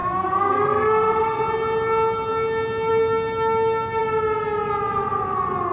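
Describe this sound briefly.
A man imitating an air-raid siren with his voice through cupped hands.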